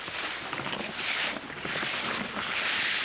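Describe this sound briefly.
A person thrashing in a hole in pond ice, splashing icy water and breaking and crunching thin ice while hauling himself out after falling through.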